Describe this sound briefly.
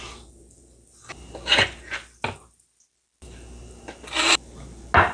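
Knife cutting raw boneless chicken breast on a cutting board, with rubbing and scraping as the pieces are pushed off the board into a glass bowl, and soft knocks of the board and bowl.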